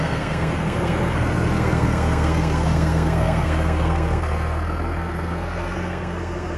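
Massey Ferguson tractor's diesel engine running steadily with a deep hum as the tractor moves through deep snow.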